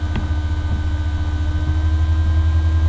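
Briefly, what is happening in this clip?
Steady low electrical mains hum picked up by the recording microphone.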